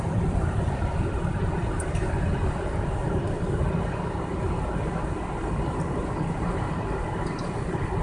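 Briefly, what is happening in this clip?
Steady road noise of a car driving at speed, heard from inside the cabin: an even low drone of tyres and engine.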